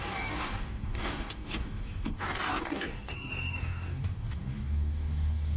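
Short clicks and rattles of a rubber spark plug wire boot being pushed onto a clear plastic inline spark tester, over a steady low hum. A deeper low drone swells near the end.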